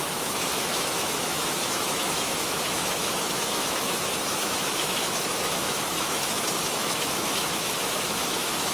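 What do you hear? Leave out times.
Steady rain falling: an even, unbroken hiss of drops hitting surfaces.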